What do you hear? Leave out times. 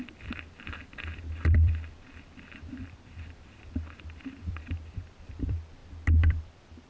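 Inflatable dinghy being rowed on calm water: irregular low thumps and sharp knocks from the oars working in the rowlocks.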